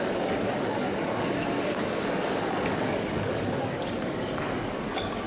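Table tennis ball clicking sharply off the paddles and table during a rally, a sharp click every second or so, over a steady murmur of crowd chatter.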